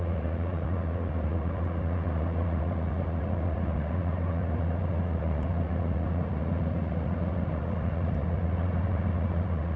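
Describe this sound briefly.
Distant freight train passing.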